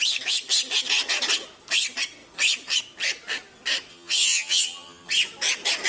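Japanese macaques screaming during a fight: a rapid run of short, shrill calls, about two to three a second, some rising and falling in pitch.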